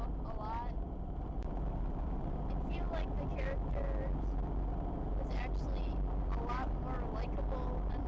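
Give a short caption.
Car cabin noise while driving: a loud, steady low rumble of engine and road. A thin steady whine sits above it, and a person's voice can be heard talking under the rumble.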